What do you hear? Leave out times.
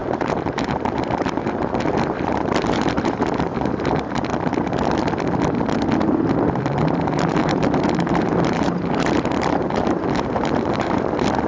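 Bicycle riding along a city street: dense, irregular rattling and knocks from the bike and its mounted camera jolting over rough pavement, over a bed of road and traffic noise.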